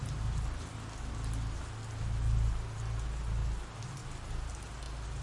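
Steady rain falling, with a spatter of small drops and a low rumble that swells and fades underneath.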